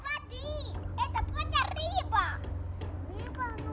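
Young children's high-pitched voices calling out and chattering in play, busiest in the first two and a half seconds, with a low steady hum underneath.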